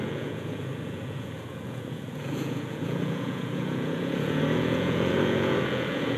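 Motorcycle engine running under way with wind and road noise. It eases off about one and a half seconds in and picks up again.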